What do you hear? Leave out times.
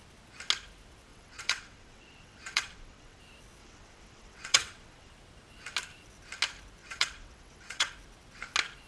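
Airsoft gun shots at a vinyl fence.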